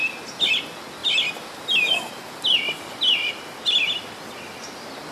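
A bird calling one short note over and over, about one and a half calls a second, each note jumping up sharply in pitch and then falling, over steady background hiss; the calls stop about three and a half seconds in.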